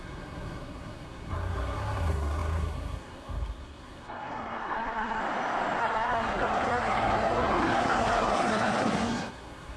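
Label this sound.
car engine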